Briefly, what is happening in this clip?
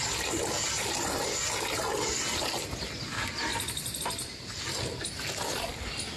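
Milk squirting from a Murrah buffalo's teats into a steel bucket under hand milking.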